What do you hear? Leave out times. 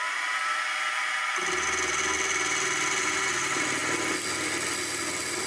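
Sieg SX2P mini-mill running an 11 mm four-flute end mill at just under 1000 RPM, cutting the side of a metal workpiece in light 10-thou passes.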